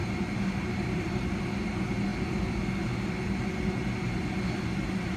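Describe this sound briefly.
Cabin noise inside a Boeing 757-300 while it taxis: the jet engines at taxi power give a steady hum with a thin high whine over a constant rushing hiss.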